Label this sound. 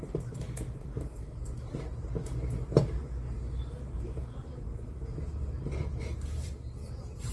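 electrical tape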